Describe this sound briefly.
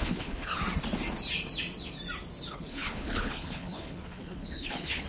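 Black-naped orioles flapping their wings as they fly between perches in an aviary, with runs of short falling bird chirps throughout. The keeper takes the birds to be in breeding condition.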